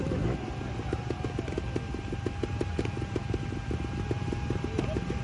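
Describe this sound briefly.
Trials motorcycle engine idling close by, ticking over with a steady, even beat.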